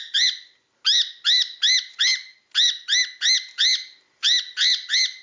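Budgerigar squawking over and over while restrained in the hand for beak filing: short harsh calls that rise and fall, about three or four a second, in runs broken by brief pauses.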